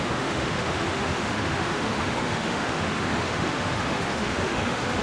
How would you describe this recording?
Sounds from the waterfall part of Greenacre Park, Manhattan. Recorded at the entrance of the park.